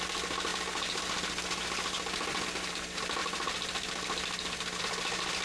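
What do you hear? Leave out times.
Home-built three-tube putt-putt (pop-pop) steam engine running in water, giving its own distinct, fast and steady popping rattle.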